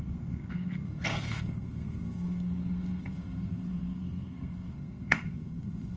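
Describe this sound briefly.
Small surgical instruments and gauze handled by gloved hands during a scalp cyst excision.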